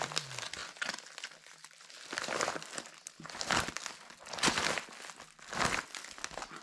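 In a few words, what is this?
beach ball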